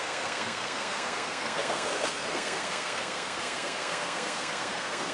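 Steady rushing outdoor noise, with a few faint brief sounds about one and a half seconds in.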